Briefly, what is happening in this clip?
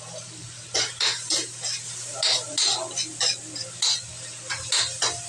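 Metal spatula clinking and scraping against a metal wok while stirring chicken pieces.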